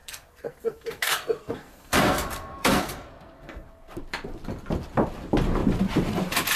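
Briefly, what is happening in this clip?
A fast string of about two dozen black-powder gunshots, each hit on a steel target answered by a short metallic ring. The shots come in quick runs.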